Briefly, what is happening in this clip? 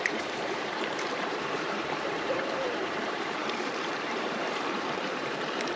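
Mountain stream running fast with snowmelt: a steady, even rush of water.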